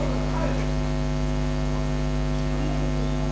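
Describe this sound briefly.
Steady low electrical hum with several even tones, and a few faint clicks.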